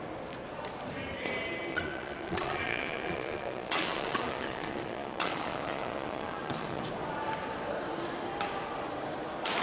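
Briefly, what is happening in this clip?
Badminton rackets striking a shuttlecock in a doubles rally.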